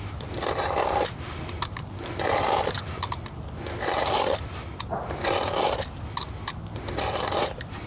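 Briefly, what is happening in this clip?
Razor knife blade drawn repeatedly along a thick rubber mud flap to score a cut line.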